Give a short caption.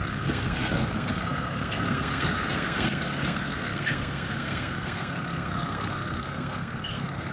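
Small narrow-gauge diesel locomotive's engine running steadily as it hauls a train of skip wagons, with a few sharp clanks.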